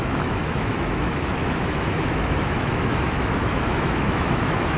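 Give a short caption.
Waterfall.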